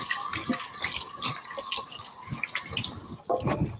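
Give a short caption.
Kitchen sink tap running with water splashing as hands are washed under it.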